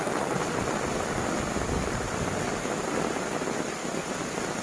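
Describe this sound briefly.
Heavy rain pouring onto tiled roofs and banana and palm leaves, with water running off the eaves.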